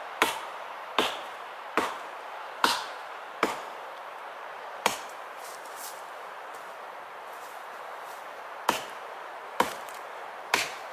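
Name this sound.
axe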